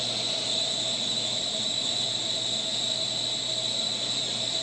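Track 1630 lathe taking a turning cut along Z under power feed at 6 inches a minute: the tool cutting the spinning workpiece with a steady high-pitched whine over a lower steady hum from the running spindle.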